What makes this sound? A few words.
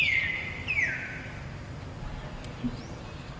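animal call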